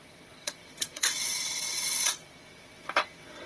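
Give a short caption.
A Mamiya-Sekor 100mm f/3.5 leaf shutter being fired at a slow speed. Two small clicks come first.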